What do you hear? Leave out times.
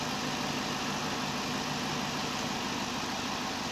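2009 Cadillac DTS's 4.6-litre Northstar V8 idling steadily.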